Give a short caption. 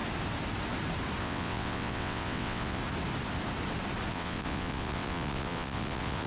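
Fast mountain river rushing over rocky rapids: a steady, full whitewater rush.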